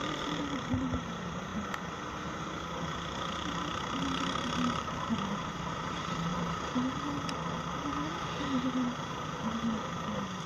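Motorcycle riding along a town street, heard from the rider's seat: the engine running with a steady wash of wind and road noise, and a low wavering tone that rises and falls every half second or so.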